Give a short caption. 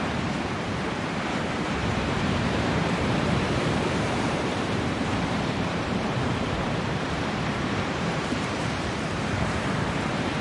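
Sea surf breaking and washing over a rock ledge.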